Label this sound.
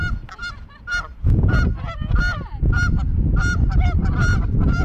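goose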